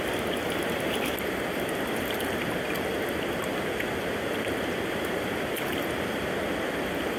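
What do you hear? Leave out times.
River water flowing steadily past in a continuous even rush, with a few faint clicks.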